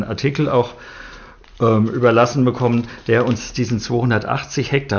Weetfeld Alte Schule, Hamm, Germany - Conversation in the Old School...
We are gathered around the living room table in the old School of Weetfeld village, a historic building, and home to Rudi Franke-Herold and his family for over 30 years. Together with Stefan Reus, they are founding members of the “Citizen Association Against the Destruction of the Weetfeld Environment”. For almost 15 years, they have been a driving force of local environment activism. Rudi begins by describing the rural landscape around us, an ancient agricultural area. Archeological excavations document settlements from 600 BC. In 1999, Stefan and his wife Petra learnt about local government plans for a 260 ha large Industrial area, the “Inlogparc”, which would cover most of the Weetfeld countryside. With a door-to-door campaign, they informed their neighbours. A living-room neighbourhood meeting was the first step to founding a citizen organization in 2000.
entire conversation archived at: